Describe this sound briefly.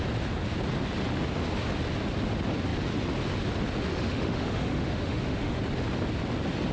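Steady rush of wind and road noise from a car driving along a highway, a constant low-heavy roar with no changes.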